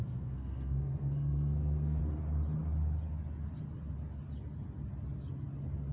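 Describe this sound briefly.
Street traffic running past.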